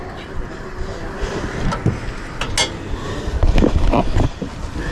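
A few scattered clicks and knocks of roof verge tiles being handled and fitted, the loudest cluster about four seconds in, over a low rumble.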